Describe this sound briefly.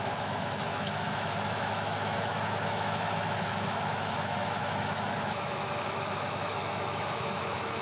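Wheat threshing machine running steadily: a continuous mechanical drone with a constant low hum that holds level throughout.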